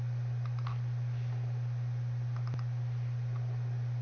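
A few faint computer mouse clicks, about a second in and again near three seconds, over a steady low electrical hum.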